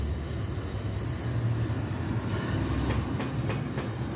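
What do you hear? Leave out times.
Gas cutting torch hissing as it cuts out a baffle inside a Yamaha Jupiter Z muffler, with rapid crackling from the burning steel.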